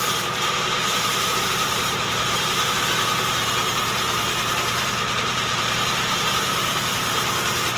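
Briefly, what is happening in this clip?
Large vertical band saw running and cutting lengthwise through a short hardwood log: a steady, loud machine noise with a constant high tone over a low hum, unbroken throughout.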